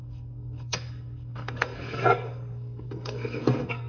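FlyBird adjustable dumbbells being lifted out of their bases and off a rack: sharp clicks and clatter of the metal plates and handles against the cradles, loudest about two seconds in and again near the end, over a steady low hum.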